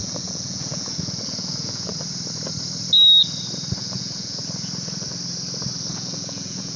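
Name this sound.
insects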